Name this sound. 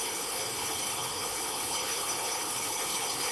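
carpet extractor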